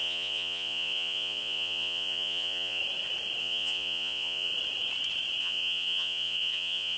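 A steady, high-pitched chorus of small calling animals, with a few faint clicks from eating.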